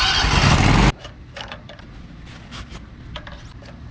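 A loud rush of noise for about a second that cuts off suddenly, then a few light clicks and rattles as the yellow-capped plastic dipstick of the Kawasaki mower engine is handled to check the fresh oil level.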